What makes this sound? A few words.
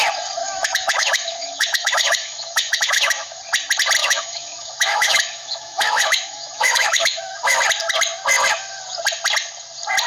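quail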